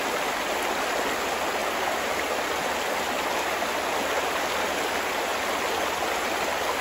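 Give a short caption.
Steady rushing-water ambience, as of a flowing stream, running evenly without change.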